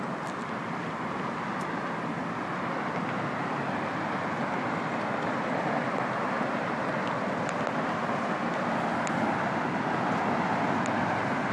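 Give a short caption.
Steady outdoor traffic noise, an even hum that grows slightly louder, with a few faint clicks scattered through it.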